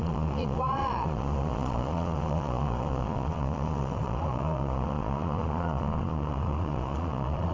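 Steady low rumble of background noise, with a short spoken phrase about half a second in.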